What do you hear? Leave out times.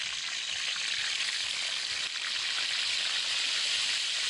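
Fish frying in hot cooking oil in a pan.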